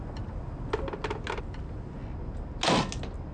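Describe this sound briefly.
A few faint clicks and knocks.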